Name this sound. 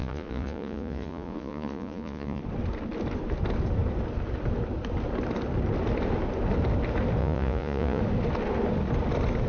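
wind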